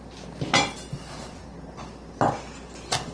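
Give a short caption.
Chef's knife chopping peeled garlic cloves on a wooden cutting board. It starts with a few scattered knocks.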